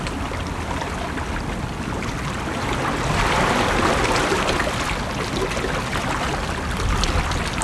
風櫃里, Penghu County - Waves and tides
Wave, On the rocky coast
Zoom H6 + Rode NT4